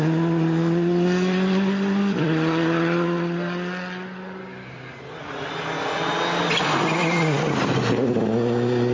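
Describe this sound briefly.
Rally cars, including a Hyundai i20 and a Ford Fiesta, accelerating hard past one after another. Each engine climbs in pitch through the gears and drops back at each upshift, and the sound fades briefly between cars.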